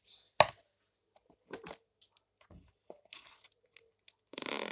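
Plastic Play-Doh tub and lid being handled and prised open: scattered sharp clicks and knocks, the loudest about half a second in, then a longer crinkling, tearing noise near the end.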